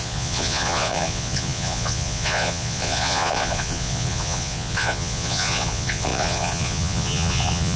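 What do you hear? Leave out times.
Steel ladle stirring a thick fish curry gravy in a clay pot, with irregular clinks and scrapes against the pot's side, over a steady low hum.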